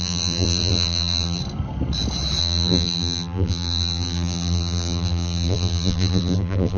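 Conventional fishing reel being cranked under load to bring up a fish on a heavily bent rod, its gears giving a stream of rapid, irregular clicks over a steady low rumble of wind on the microphone.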